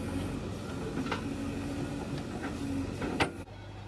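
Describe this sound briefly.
JCB 3DX backhoe loader's diesel engine running, with several sharp metallic clanks.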